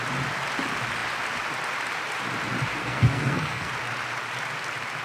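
An audience applauding steadily in a hall, with a low bump from the podium a little past the middle.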